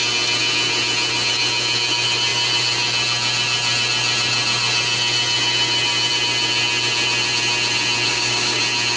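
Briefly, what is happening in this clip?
Steady electrical hum made of several held tones.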